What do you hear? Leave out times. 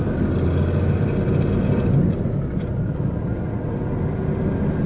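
Diesel engine and road rumble of a MAN concrete mixer truck heard from inside the cab as it pulls away from a junction and gathers speed, growing gradually louder.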